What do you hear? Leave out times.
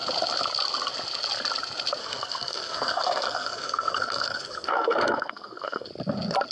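Underwater sound picked up through an action camera's waterproof housing: water rushing and swirling with a steady hiss, broken by scattered knocks and clicks.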